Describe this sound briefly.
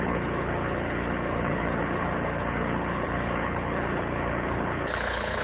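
Case 580B backhoe's Perkins diesel engine running steadily at idle.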